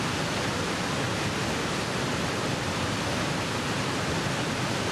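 Whitewater river rapids: a steady, even rush of churning water.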